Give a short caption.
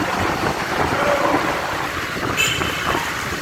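Wind rushing over the microphone of a scooter under way, mixed with its engine and road noise.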